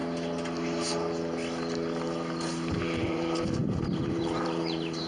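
A steady, even mechanical hum from an unseen motor or engine, holding one pitch, with a few low thuds from camera handling or footsteps as the camera is carried along about two and a half to four and a half seconds in.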